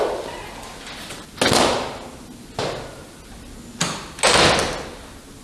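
A few separate knocks and thumps, the sharpest about one and a half seconds in, then a wooden double door swinging shut a little before four and a half seconds in.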